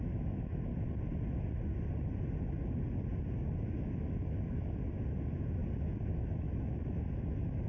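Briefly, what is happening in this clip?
Steady low rumble and hiss of a car being driven: tyre and wind noise, even throughout with no engine note standing out.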